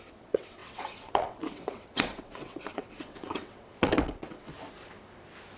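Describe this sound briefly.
Kitchen food-preparation sounds: scattered clicks and knocks of utensils and dishes.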